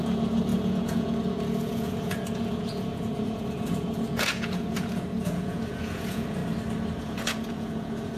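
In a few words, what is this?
vehicle engine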